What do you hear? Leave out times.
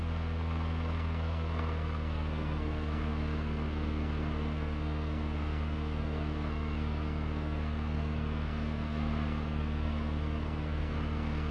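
Cessna 152's Lycoming O-235 four-cylinder engine and propeller running steadily in flight, heard from inside the cabin.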